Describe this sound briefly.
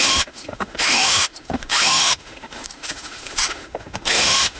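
Cordless drill-driver backing out screws: about six short runs of the motor, each sweeping up in pitch as it spins up and dropping as it stops, with small clicks and handling noises between them.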